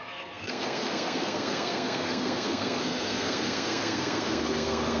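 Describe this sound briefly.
Gulls calling over the rush of a boat's bow wave.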